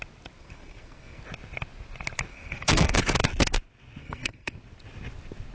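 Spinning reel being cranked during a fish fight, with light ticking and scraping. About two and a half seconds in, a loud rushing noise lasts about a second, then come two sharp clicks.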